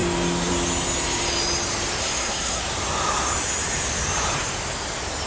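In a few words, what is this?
background music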